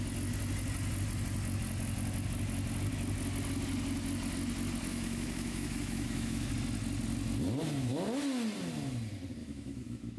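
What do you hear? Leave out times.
Honda CBR600F's inline-four engine idling steadily.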